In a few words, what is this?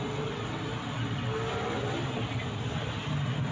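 car horn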